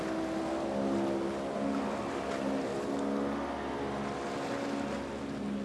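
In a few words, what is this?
outboard motor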